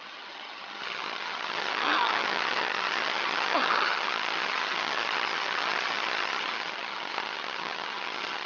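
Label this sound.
fountain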